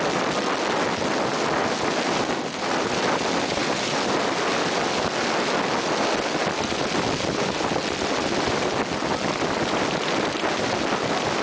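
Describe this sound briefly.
Steady rushing noise of wind on the microphone, with a few faint fireworks pops through it.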